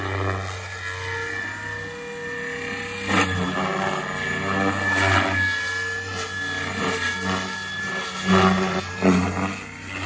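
SAB Goblin Kraken electric RC helicopter flying aerobatics: a steady motor and gear whine with the three-blade rotor whooshing. It swells and dips as the helicopter turns, loudest in a few sharp swells near the end.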